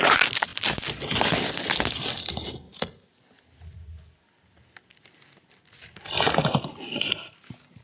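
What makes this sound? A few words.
rustling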